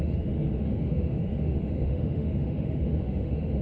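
Airbus A319 cockpit noise while taxiing: a loud, even low rumble from the engines and the rolling aircraft, with faint steady high-pitched whines above it.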